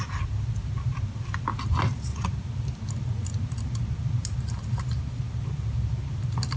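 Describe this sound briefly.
Small plastic kit parts and thin wires being handled: scattered light clicks and rustles, a few sharper clicks, over a steady low hum.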